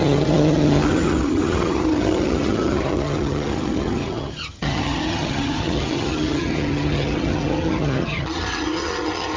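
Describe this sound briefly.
Twin-turbo Chevy Nova drag car's engine running.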